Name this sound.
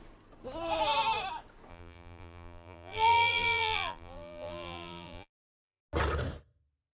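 chicken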